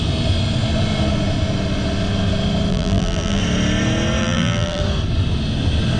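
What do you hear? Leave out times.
Sport motorcycle engine heard from onboard, its pitch climbing under throttle and falling back again and again through a run of curves, over steady wind rush on the microphone.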